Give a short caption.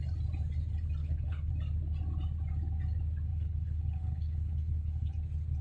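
Low, steady rumble of a large container ship's engine as the ship gets under way leaving its berth.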